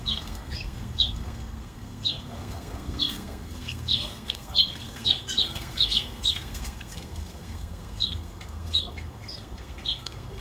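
House sparrows chirping: a run of short single chirps, one or two a second, with the flutter of wings as birds come and go at the feeders.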